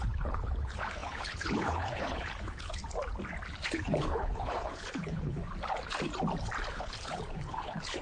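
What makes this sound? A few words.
kayak paddle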